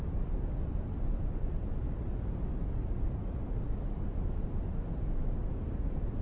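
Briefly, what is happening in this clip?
Deep brown noise: a steady, even hiss weighted heavily toward the bass and fading toward the highs, with no rhythm or change.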